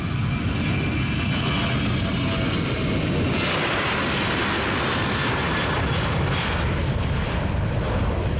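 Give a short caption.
Boeing 737-800's CFM56-7B turbofans at takeoff power during the takeoff roll and climb-out.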